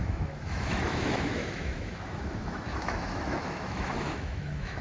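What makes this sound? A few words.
waves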